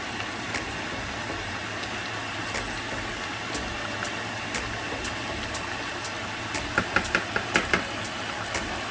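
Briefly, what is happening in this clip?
Beef and onions in soy sauce simmering in a stainless-steel skillet: steady bubbling with scattered small pops over a low hum.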